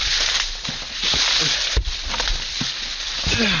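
Dry corn leaves rustling and crackling as someone pushes through a standing cornfield, the leaves brushing past the microphone, over a low rumble.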